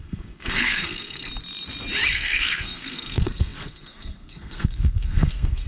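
Shimano Vanford 2500 spinning reel clicking as line is reeled in: rapid sharp ticks that come thick in the second half, with a couple of loud knocks from handling the rod.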